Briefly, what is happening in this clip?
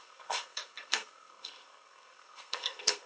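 Light wooden clicks and knocks as thin wooden runner strips and an MDF board are handled and set on the table saw's top, the strips seated in the miter slots.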